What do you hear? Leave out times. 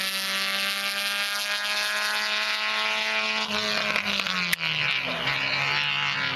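Racing cars' engines revving hard through a cone slalom: the pitch dips and climbs with braking and acceleration and drops sharply at gear changes.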